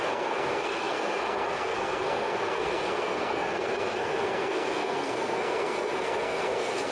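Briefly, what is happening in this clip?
Container freight train hauled by a CargoNet CE 119 TRAXX electric locomotive passing close by.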